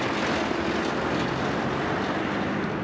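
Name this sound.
vehicle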